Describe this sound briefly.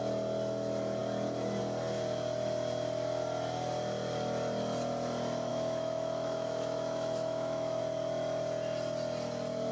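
Steady mechanical hum made of several fixed tones, unchanging in pitch and level throughout.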